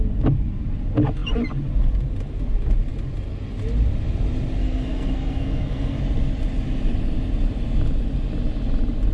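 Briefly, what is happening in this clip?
A Dodge Charger's 3.5-litre V6 and tyres while driving: a steady low rumble of engine and road noise.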